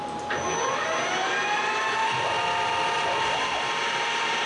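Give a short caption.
CNC milling machine: stepper motors whine in short pitch steps as the axes move.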